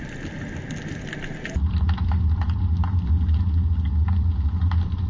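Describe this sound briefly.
Underwater sound picked up by a diver's camera in its housing: a steady hiss full of small clicks and crackles.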